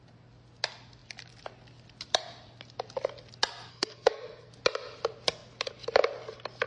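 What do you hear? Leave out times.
Metal spoon clicking and scraping against a plastic blender jar while thick frozen smoothie is scooped out into a bowl.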